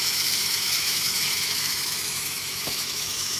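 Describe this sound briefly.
Boshijie mini ceiling fan motor running, turning a Lego gearbox and model fan.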